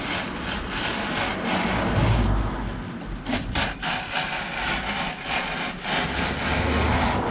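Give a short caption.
Plasterboard knife blade scoring a sheet of closed-cell polyurethane foam along the edge of a timber template.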